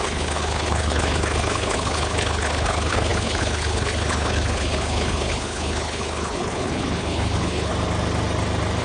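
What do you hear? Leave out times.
Isuzu Giga truck's turbocharged diesel engine idling steadily, heard close to the engine bay.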